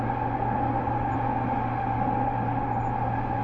Metro trip 4
Madrid metro trip. Recorded with Soundfield SPS200, Sound Devices 788T, converted to stereo by Harpex-X
ambiance, ambisonic, field-recording, metro, subway, train, tube, underground